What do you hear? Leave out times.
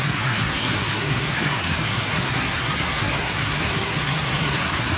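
Many fountain jets spraying and splashing into a pool as a steady rush of water.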